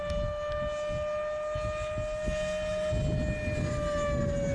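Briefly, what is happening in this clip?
Electric ducted fan of an FMS Futura model jet whining steadily in flight.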